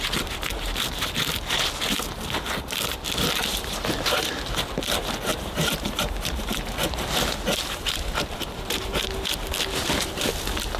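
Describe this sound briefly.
TOPS CUMA Kage short sword drawn two-handed along a log like a drawknife, its edge shaving off bark and wood in a run of irregular crackling scrapes.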